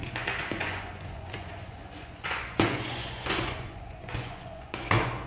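Light taps and knocks of circuit boards, wires and a plastic multimeter being moved about and set down on a wooden tabletop, several in a row at irregular intervals.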